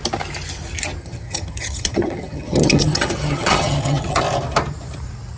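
Scattered light clicks and knocks, busiest and loudest from about two and a half to four and a half seconds in, as from handling a handheld phone camera while moving around the car.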